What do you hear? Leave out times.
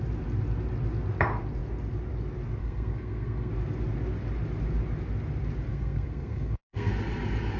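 Sweet and sour sauce with vegetables simmering and sizzling in a frying pan.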